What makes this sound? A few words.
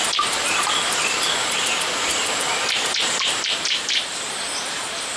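chirping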